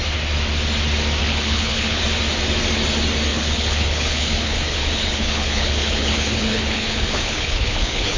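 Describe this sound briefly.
A large flock of blackbirds in the trees and flying overhead, many birds calling at once in a loud, dense, unbroken din.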